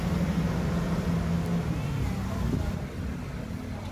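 Street traffic: a motor vehicle's engine hums steadily close by, then eases off about two and a half seconds in.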